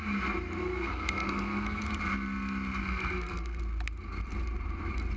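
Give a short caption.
Street stock race car's engine heard from inside the stripped cabin, revving hard and climbing and dropping in pitch through the gear changes, with frequent clicks and knocks over the top.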